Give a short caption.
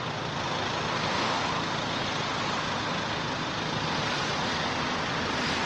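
Steady road traffic noise, swelling a few times.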